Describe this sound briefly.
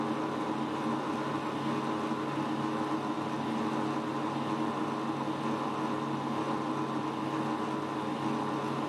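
Metal lathe running under power while a carbide threading insert cuts an external screw thread on a steel sleeve.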